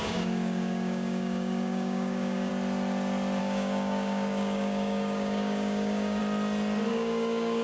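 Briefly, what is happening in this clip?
Mazda Miata's Megasquirt-tuned 1.6-litre four-cylinder running hard under load on a chassis dyno, its drive wheels turning the rollers.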